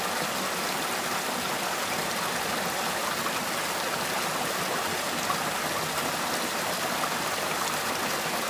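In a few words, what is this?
running water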